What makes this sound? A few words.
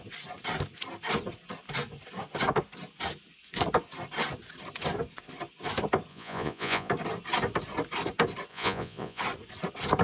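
woodworking hand tool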